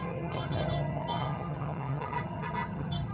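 Street crowd shouting and cheering over the low rumble of a truck engine, with short vehicle horn toots sounding again and again, including a quick run of toots past the middle.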